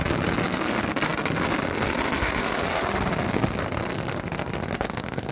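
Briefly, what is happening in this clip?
Ground-level fireworks going off close by.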